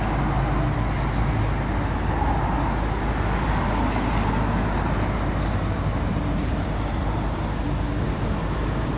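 Steady outdoor background noise: a continuous low rumble with a hiss over it, even throughout, with no distinct calls or knocks standing out.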